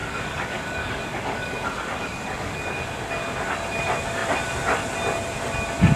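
Low rumbling noise over a faint steady hiss from a distant standing steam train. Near the end comes a low thump, after which the rumble stops abruptly.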